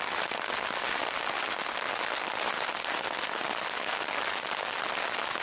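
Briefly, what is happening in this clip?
Steady rain pattering down, a dense, even hiss of many small drops that keeps up without a break.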